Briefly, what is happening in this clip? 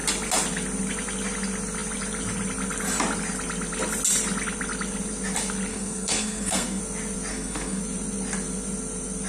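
Hot oil sizzling and bubbling around chakli frying in a pan, with a few sharp clicks and taps.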